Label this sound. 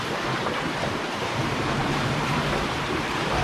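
waves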